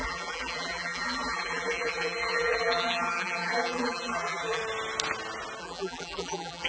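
Radio-controlled model plane's motor and propeller passing overhead: a steady droning tone that grows louder to a peak about three and a half seconds in, dips slightly in pitch as the plane goes by, then fades.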